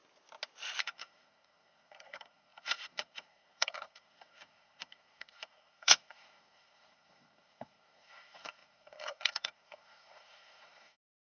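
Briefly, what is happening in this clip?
Shotgun shells pushed by hand into a UTS-15 12-gauge bullpup pump shotgun's magazine tubes through its top loading port: irregular clicks and clacks of shells seating against the plastic receiver. One sharp snap.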